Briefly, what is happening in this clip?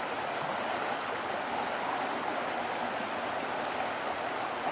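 Rushing water of a rocky mountain stream running over boulders.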